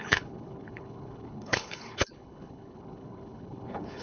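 Beretta Pico .380 pocket pistol being put back together by hand. There is a click as the slide goes onto the frame, then a little over a second later two sharp metallic clicks about half a second apart as the parts seat.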